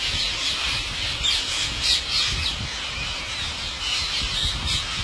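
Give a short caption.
A large flock of rose-ringed parakeets screeching and chattering continuously, many harsh calls overlapping at once, over a low rumble.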